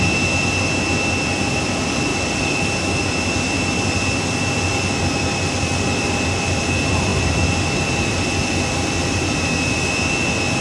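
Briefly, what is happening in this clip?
Jet airliner standing at the gate with a steady, unchanging high whine over a low rumble.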